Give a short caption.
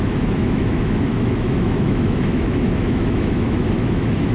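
MWM 6.12 TCE six-cylinder turbo-diesel of a VW 17.230 EOD bus running steadily under way, a constant low drone mixed with road noise.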